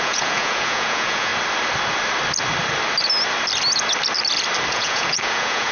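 Sped-up recording of computer mouse clicks while colouring in a drawing program: a steady hiss with rapid scattered clicks and brief high chirps, busiest from about two and a half seconds in.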